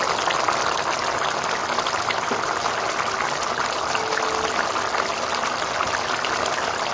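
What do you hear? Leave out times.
Potato curry gravy simmering and bubbling in a nonstick pan as raw duck eggs sit cooking in it, a steady bubbling hiss.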